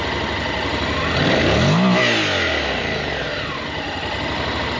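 Honda NC750X DCT's 745cc parallel-twin engine, stock exhaust, idling in neutral and given one quick throttle blip about one and a half seconds in. The pitch rises and drops back to idle within about a second.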